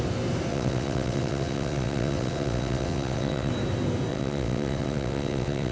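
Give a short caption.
Steady hum and hiss inside a stationary SMRT C830 (Alstom Metropolis) metro car with its doors open.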